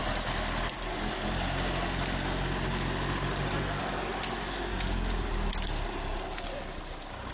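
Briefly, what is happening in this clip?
Old Hough model HE wheel loader's engine running steadily at a constant speed, with a few sharp clicks and knocks over it.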